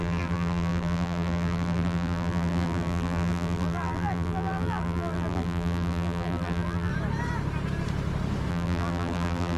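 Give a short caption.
A tractor engine running steadily with a low drone, over surf breaking on the shore and scattered distant voices calling.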